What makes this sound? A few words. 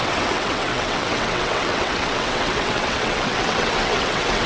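stream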